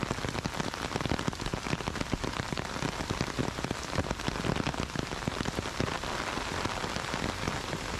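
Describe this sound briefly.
Heavy rain falling on trees, grass and wet paved footpaths: a steady, dense hiss with many separate drop hits.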